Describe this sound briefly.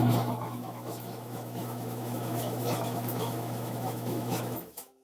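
Electric dough mixer running with a steady motor hum while it mixes flour, eggs and water into pasta dough.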